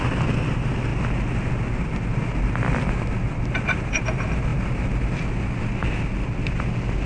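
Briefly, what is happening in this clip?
Steady low background hum.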